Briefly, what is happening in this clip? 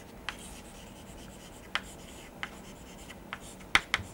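Chalk writing on a blackboard.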